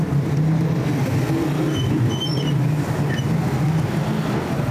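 A steady, loud low motor hum under a noisy wash.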